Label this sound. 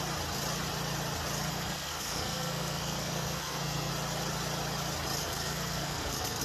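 lawn mower engine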